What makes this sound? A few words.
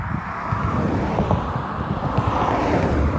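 wind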